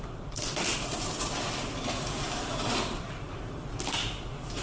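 Packing tape on a cardboard box being cut, in a few rasping strokes about a second in, near three seconds and around four seconds.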